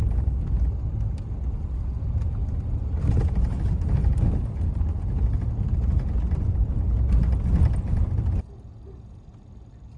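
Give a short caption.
Car driving along a lane, heard from the vehicle: a steady low rumble of engine and tyres.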